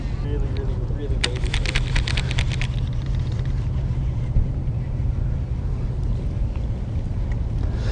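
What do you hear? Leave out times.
A cast with a baitcasting rod and reel.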